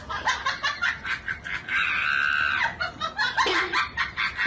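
Laughter in quick, rapid bursts, with a high drawn-out note about two seconds in.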